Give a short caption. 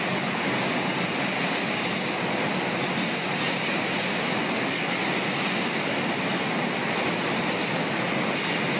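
Steady, loud machinery noise from a poultry processing line: an even rushing din with no distinct rhythm or tone, unchanging throughout.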